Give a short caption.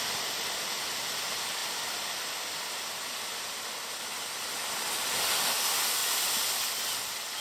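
Steady wash of ocean surf on a beach.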